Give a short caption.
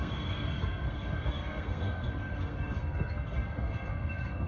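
Freight train of flatcars loaded with steel pipe rolling steadily past, its rumble mixed with heavy wind buffeting on the microphone. Thin steady high tones run over it, with scattered wavering squeals.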